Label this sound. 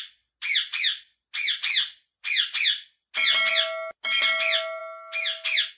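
parakeet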